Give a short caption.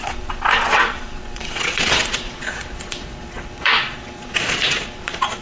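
Irregular metal clicks, taps and clatter of a screwdriver working at the valve lifters in a Farmall Super M engine block, with some lifters refusing to come out. A faint steady hum runs underneath.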